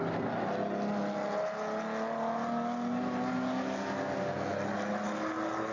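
V6 modified race cars' engines running hard on the oval, their pitch climbing slowly as they accelerate.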